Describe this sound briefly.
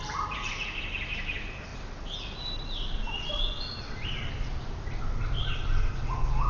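Several birds singing and calling.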